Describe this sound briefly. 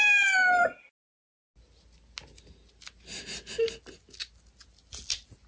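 A cat's meow.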